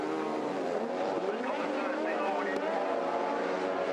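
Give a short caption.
1000cc racing sidecar engines revving hard and changing pitch as the outfits race on the sand. Several engines rise and fall over one another throughout.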